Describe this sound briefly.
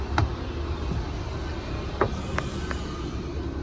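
Low rumble inside a moving train that cuts off abruptly to the steadier, quieter hum inside a coach bus with its engine running.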